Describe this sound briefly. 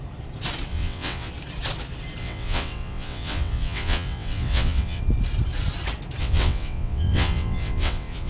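Ferro rod fire starter struck again and again.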